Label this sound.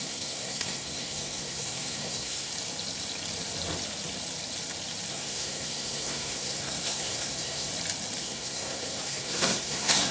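frying onions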